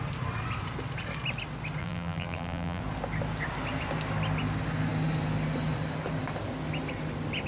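Ducklings peeping in short, high calls scattered all through, over a steady low hum.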